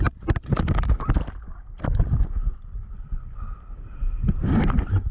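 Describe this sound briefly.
Sea water churning, splashing and gurgling right at the camera as a surfboard rides and tumbles through breaking waves, with frequent sharp knocks and bumps.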